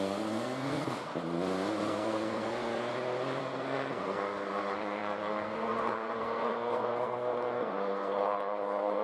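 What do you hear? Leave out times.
Peugeot 208 Rally4 rally cars' turbocharged three-cylinder engines accelerating hard through the gears, the pitch climbing and dropping back with each upshift, in several passes. Between passes there are sharp pops and bangs typical of a rally car's exhaust backfiring on lift-off.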